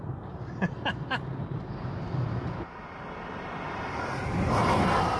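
A car passing by: a rush of tyre and wind noise swells and fades about four and a half seconds in, over a steady low hum. Three short, sharp chirps sound around a second in.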